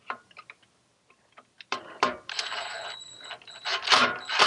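Light metallic clicks, then from about two seconds in a cordless drill/driver runs in short spurts with a steady whine, tightening a Torx screw into the inverter's fan mounting; the loudest spurts come near the end.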